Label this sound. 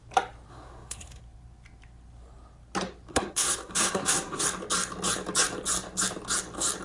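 ratchet wrench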